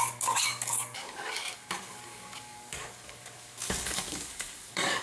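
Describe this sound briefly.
A metal spatula scrapes and clacks against a frying pan as battered shrimp are tossed in a sizzling sauce. Later comes a steady hiss of a pot of water boiling with noodles in it.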